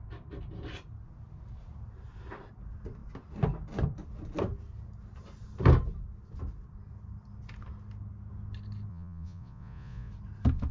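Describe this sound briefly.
Scattered knocks and light clatter as a perforated sheet-metal window screen cover is handled against a van's window frame.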